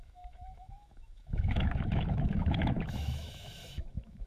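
Scuba diver breathing through a regulator underwater: a loud rush of exhaled bubbles about one and a half seconds in, followed by a short hiss of inhalation.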